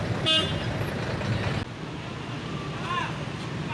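A single short vehicle horn toot about half a second in, over the steady low hum of an idling bus engine. The level drops suddenly about two seconds in, to quieter traffic noise with faint voices.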